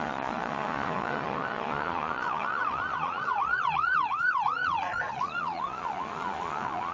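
Ambulance siren in a fast yelp, its pitch sweeping up and down about two to three times a second, with a short break in the pattern about four and a half seconds in, over the noise of passing road traffic.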